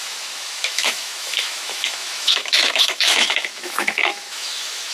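Shovel blade cutting into heavy loam: irregular crunching and scraping strokes, busiest in the middle, with one sharp click near the end.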